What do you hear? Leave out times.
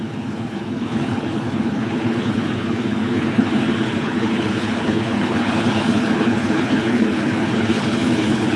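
Combine harvester running as it cuts corn: a steady engine and threshing drone that grows louder as the machine approaches.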